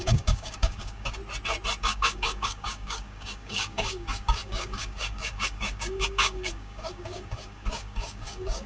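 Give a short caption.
Stencil brush dabbing paint through a stencil onto paper.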